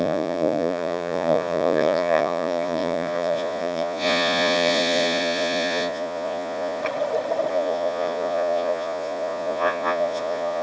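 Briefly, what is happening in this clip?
Underwater sound of a scuba diver breathing through a regulator.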